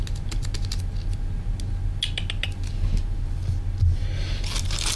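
Light clicks and rustles of a trading card being slid into a plastic card sleeve, then near the end the crinkle of a foil booster pack being picked up.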